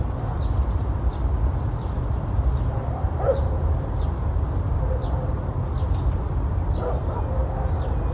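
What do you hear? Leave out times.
Small birds chirping again and again, short high calls scattered throughout, over a steady low rumble. A few louder short calls in a lower pitch come in between.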